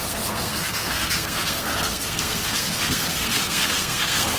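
Foam applicator pad with polishing compound rubbed by hand over car window glass: faint, scratchy rubbing in repeated strokes, an awful-sounding scrape of compound on glass.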